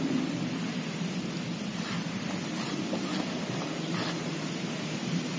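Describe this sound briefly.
Steady faint hiss of background noise with soft rustles and light clicks from hands tossing thin slices of banana stem in flour and seasoning on a banana leaf.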